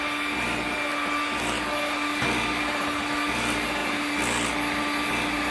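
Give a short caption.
Electric hand mixer running steadily, its beaters whirring through brownie batter in a glass bowl.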